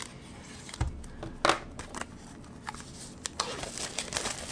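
A craft knife slitting the plastic shrink wrap on a CD jewel case: a series of sharp clicks and scrapes, the loudest about one and a half seconds in. Near the end, the film rustles as it is peeled off the case.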